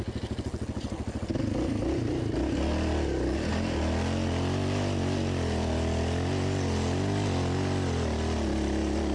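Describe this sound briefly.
Yamaha Raptor 700 quad's single-cylinder four-stroke engine running under way on a rough dirt track, its pitch rising and falling with the throttle.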